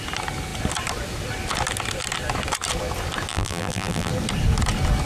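Outdoor wind buffeting the microphone as a low, uneven rumble that builds about three and a half seconds in, with scattered sharp clicks and taps throughout.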